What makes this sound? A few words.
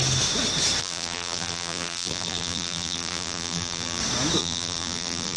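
insects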